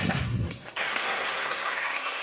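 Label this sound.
tools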